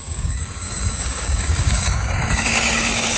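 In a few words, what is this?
RC plane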